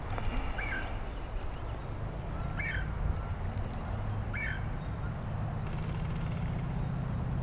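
KastKing Valiant Eagle 1000 spinning reel being cranked, a steady low whirr of the gears from about two seconds in that stops just before the end. A bird chirps briefly three times over it.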